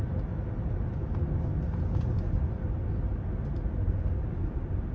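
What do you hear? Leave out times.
A car driving.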